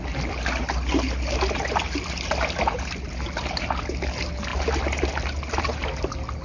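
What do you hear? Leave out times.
Lake water lapping and trickling against a pier, full of small irregular splashes, over a steady low rumble.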